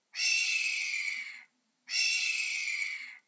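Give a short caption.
Hawk screaming over and over.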